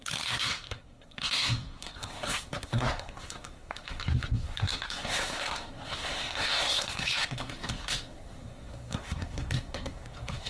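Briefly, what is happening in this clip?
Glossy plastic mailer bag being torn open and crinkled by hand.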